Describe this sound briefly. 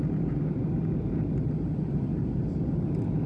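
Steady in-flight cabin drone of an Airbus A321 from a seat by the wing: engine and airflow noise, a constant low rumble that does not change.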